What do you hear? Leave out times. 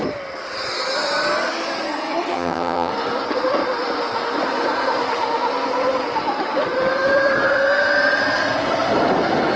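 Electric bike motor whining under way.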